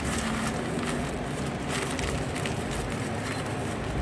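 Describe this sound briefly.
Rustling and crinkling of a woven sack being wrapped and tied around a tree trunk.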